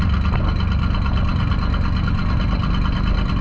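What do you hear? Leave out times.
The twin-turbo big-block V8 of a 1967 Chrysler Newport, with fuel injection, cold-starting at its exhaust tip.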